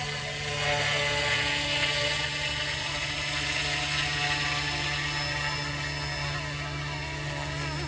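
Goosky S2 small electric RC helicopter flying: the steady whir of its motor and spinning rotor, with the pitch wavering up and down, getting a little quieter near the end.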